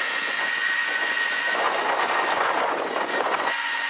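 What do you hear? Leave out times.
Mobile crane running as it hoists a heavy load: a steady mechanical noise with a constant high whine.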